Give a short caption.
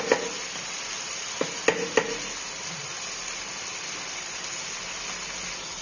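Chicken pieces and giblets sizzling steadily in hot oil in a non-stick wok. A few sharp clicks come through now and then, some in quick pairs.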